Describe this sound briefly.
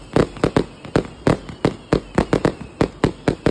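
Fireworks going off.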